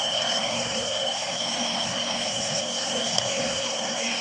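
Night-time insect chorus: a steady high trill with a pulsing shimmer above it, and a single sharp click about three seconds in.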